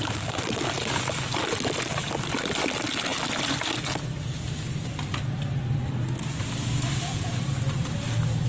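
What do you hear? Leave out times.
Packed dry sand and mud crumbling by hand and pouring into foamy water in a plastic basin.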